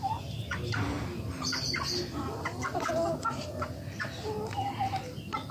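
Aseel chickens clucking in short, repeated calls, mixed with brief high cheeps from the chicks.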